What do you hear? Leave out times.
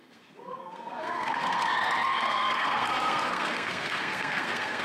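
Audience applauding and cheering.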